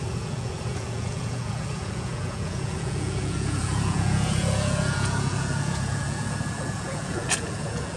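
A motor vehicle's engine rumbling past, swelling to its loudest about halfway through and then easing off, with a single sharp click near the end.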